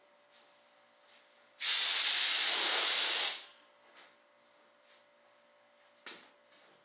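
Compressed-air blow gun hissing in one steady burst of about a second and a half, blowing drilling dust out of a fibreglass wing mold. A single short knock follows near the end.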